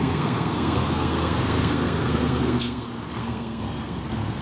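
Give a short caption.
Road traffic passing close by.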